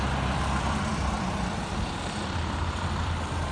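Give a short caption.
Boeing 737-800's jet engines at taxi power, heard from across the airfield as a steady low rumble that swells and eases.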